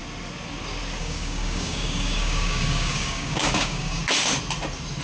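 Hands handling the printer's parts: a short scrape or rustle, then a louder one near the end, over a steady low hum.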